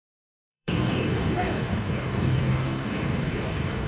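Street traffic noise, vehicle engines running with faint voices mixed in, starting abruptly about a second in after silence.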